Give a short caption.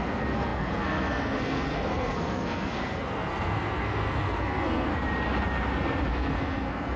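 Jet airliner engines at close range: a steady rumble with a high engine whine that glides slowly down in pitch as each aircraft passes.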